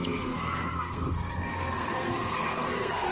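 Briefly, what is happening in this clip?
Diesel engines of heavy lorries running at low revs as they turn through a tight hairpin bend, the engine note shifting up and down.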